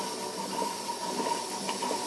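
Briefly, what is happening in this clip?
Steady hiss of live steam from the small model boiler and Stuart No. 4 steam engine, with a thin steady whistle-like tone and scattered faint ticks.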